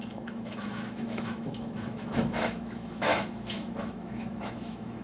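A few short knocks and rustles, the loudest about three seconds in, as the door of a small fridge is handled and pulled open, over a steady low hum.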